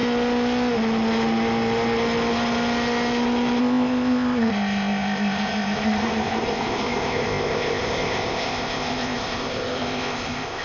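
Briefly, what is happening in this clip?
Formula Renault 2.0 race car's 2.0-litre four-cylinder engine heard onboard at high revs.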